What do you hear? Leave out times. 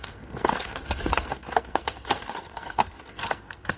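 Stiff plastic blister packaging of a Mattel die-cast toy car being opened, with irregular crinkling and crackling clicks throughout.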